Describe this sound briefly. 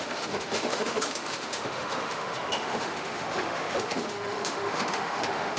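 Tourist mini train running along a street, heard from aboard: engine noise under a steady clatter and rattle of the carriages.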